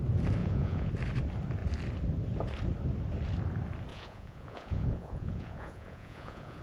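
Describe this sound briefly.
A car engine running as a steady low rumble.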